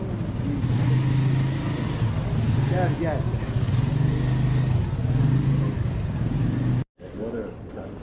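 Motorcycle engine running close by with a steady low hum, over the chatter of a street crowd; the sound cuts off suddenly about seven seconds in.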